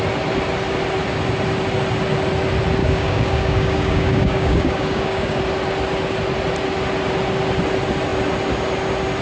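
Newag Griffin EU160 electric locomotive standing at the platform, its equipment giving a steady hum with one clear steady tone. A low rumble swells about halfway through.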